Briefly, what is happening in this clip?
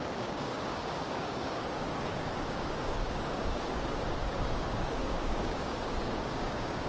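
Steady rush of flowing river water.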